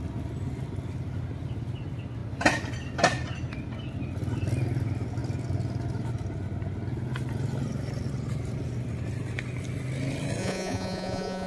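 Street traffic: a steady engine hum from passing cars and motorcycles, with one vehicle's engine rising in pitch near the end. Two sharp clicks come about two and three seconds in.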